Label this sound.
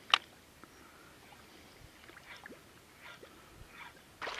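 fishing lure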